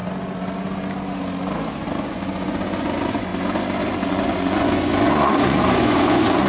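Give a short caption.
Engine and propeller of a large radio-controlled AJ Laser aerobatic model plane in flight, a steady engine tone whose pitch shifts through the manoeuvres.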